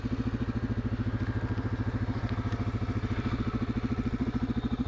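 Motorcycle engine idling steadily, with an even, fast pulsing beat.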